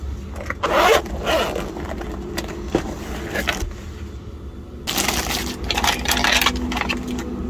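Zipper on a portable jump starter's carrying case being pulled open in short ripping strokes, then a louder stretch of hands rummaging through the cables and plastic bag inside the case.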